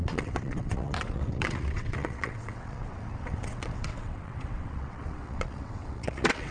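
Skateboard clacking on a ledge box and concrete: a series of sharp knocks and clicks from the deck and wheels, the loudest near the end, over a steady low rumble.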